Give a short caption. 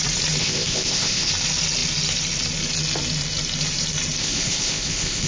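Bone-in Angus beef steak sizzling steadily as it sears in a hot frying pan, while a wooden spoon stirs and moves it in the pan juices.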